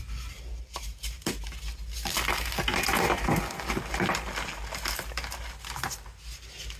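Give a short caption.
Reformed gym chalk blocks, dusted with glitter, being squeezed and crushed by hand.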